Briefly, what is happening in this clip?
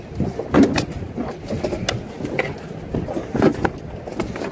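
Choppy water slapping against the hull of a small boat in an irregular series of low thumps.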